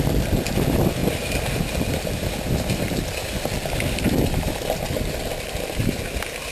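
SUV engine running at low speed as it tows a heavy old wooden caravan, with an uneven low rumble.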